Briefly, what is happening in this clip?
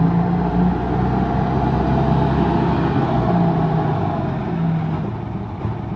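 A city route bus driving past close by.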